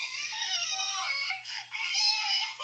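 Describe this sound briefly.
A young girl's high-pitched squealing and giggling in several stretches, the pitch wavering up and down. A faint steady low hum sits underneath.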